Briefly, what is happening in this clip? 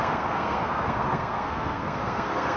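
Freight train of loaded log wagons rolling past.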